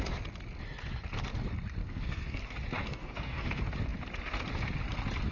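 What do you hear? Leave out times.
Commencal Meta mountain bike ridden fast down a dirt-and-rock singletrack: a continuous rumble of the tyres over the trail, with frequent clicks and knocks from the bike rattling over roots and rocks.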